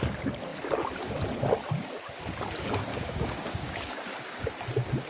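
Water splashing and lapping against a small outrigger canoe's hull and bamboo float as it moves, with a few faint knocks.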